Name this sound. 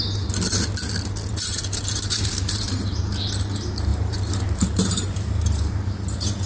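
bangles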